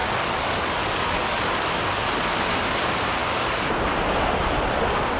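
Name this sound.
wind and water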